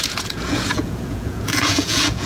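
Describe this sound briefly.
Chef's knife cutting through an onion on a wooden cutting board: uneven crunching slices with a few sharp knocks of the blade on the board.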